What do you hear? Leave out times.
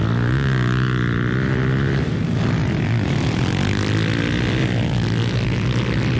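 Pit bike engine running hard under racing throttle, its revs rising and falling continuously through the turns and jumps of a dirt track.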